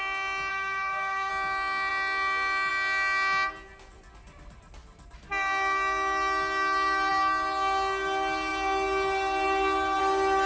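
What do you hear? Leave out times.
Locomotive horn sounding two long blasts.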